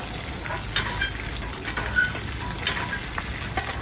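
Hand-lever street water pump being worked: a steady splashing hiss of water with a few sharp knocks from the pump mechanism, about one, three and three and a half seconds in.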